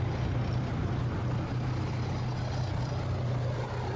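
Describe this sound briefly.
Heavy military vehicles, tracked armour and army trucks, driving past in a column. A steady low engine drone runs under a whine that rises and falls several times as vehicles go by.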